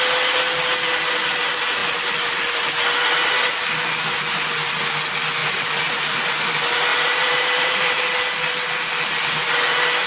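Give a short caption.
Electric angle grinder running at a steady high whine while its disc grinds down a fresh weld on a metal bracket, giving the weld its finish. The grinding rasp goes on without a break.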